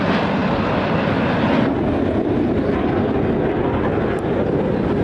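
Steady rushing noise of Aermacchi MB-339 jets flying an aerobatic display. About two seconds in it turns abruptly duller and lower.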